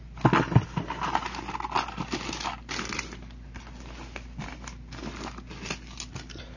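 Plastic lure packages and blister packs crinkling and rustling as they are handled and set down, in irregular spurts that thin out after about three seconds.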